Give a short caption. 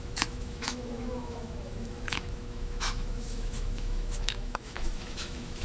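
A Japanese Chin puppy playing and nibbling at a hand.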